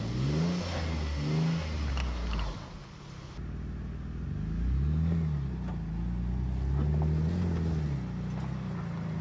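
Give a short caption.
2005 Jeep Liberty's engine revving up and down as it crawls over a rocky climb.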